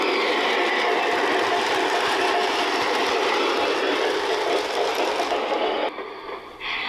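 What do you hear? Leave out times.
Model train running on the layout, its sound-equipped boxcar playing rolling freight-car sounds with the sound switch on minimum.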